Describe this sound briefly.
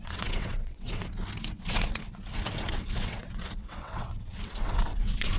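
Hands crushing and rubbing a heap of dry carved soap shavings, giving a dense, irregular crunching and crackling.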